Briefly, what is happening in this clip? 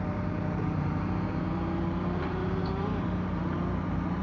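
Engines of firewood-processing machinery running steadily.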